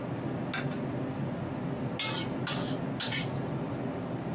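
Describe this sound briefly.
Metal utensil scraping and clanking in a wok and against a ceramic plate, in irregular clinks and knocks as stir-fried food is served out. A steady low hum runs underneath.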